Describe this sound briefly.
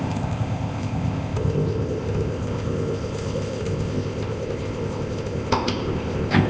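Steady sizzling of food cooking on the stove.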